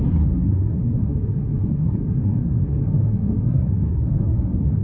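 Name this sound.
jet engine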